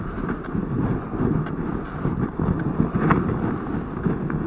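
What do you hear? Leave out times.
Wind buffeting an action camera's microphone while a fat bike rides over snowy, rutted ground: a low, uneven rush with a few faint clicks.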